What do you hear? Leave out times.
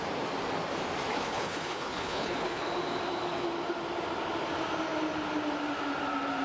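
Toyo Rapid Railway 2000 series electric train running in an underground station, with steady wheel and track rumble and a few sharp clicks.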